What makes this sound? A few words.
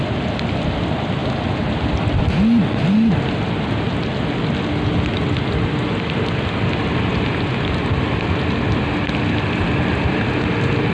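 rain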